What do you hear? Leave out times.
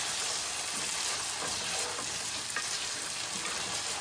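Ground beef and sloppy joe sauce sizzling in a nonstick skillet as a spatula stirs it. Now and then the spatula gives a light click or scrape against the pan.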